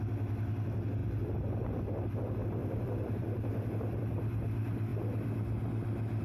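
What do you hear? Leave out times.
Ford tractor's diesel engine running steadily as the tracked tractor works a flooded rice paddy, a deep even drone that the owner likens to a rice-mill engine.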